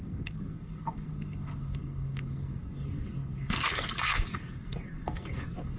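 A brief splash of water about two-thirds of the way in, over a steady low hum.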